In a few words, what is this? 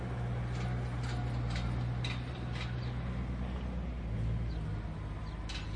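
street ambience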